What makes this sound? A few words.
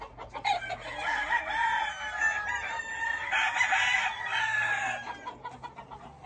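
rooster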